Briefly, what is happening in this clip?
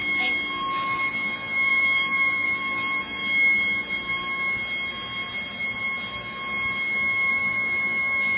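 Induction melting furnace running: a steady high-pitched hum with overtones above a constant rushing shop noise.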